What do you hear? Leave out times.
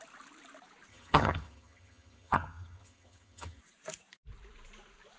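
Rain hiss.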